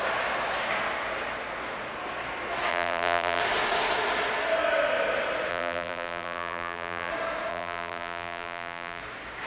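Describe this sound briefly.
Ice hockey play in an echoing indoor rink: a steady wash of skates on the ice, a few sharp knocks of sticks or puck, and distant shouting voices.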